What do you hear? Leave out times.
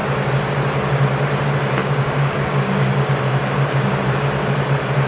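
A steady low mechanical hum over an even hiss.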